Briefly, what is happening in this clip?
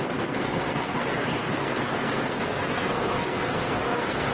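Passenger train cars rolling past at close range, including a dome car and a Pullman car.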